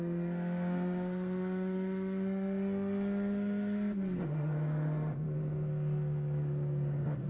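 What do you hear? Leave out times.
Honda Civic EG's SOHC VTEC four-cylinder engine and exhaust heard from inside the cabin while driving.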